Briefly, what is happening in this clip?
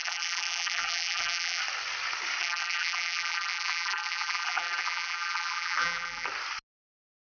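Thin strands of semolina sev dough sizzling as they fry in hot oil.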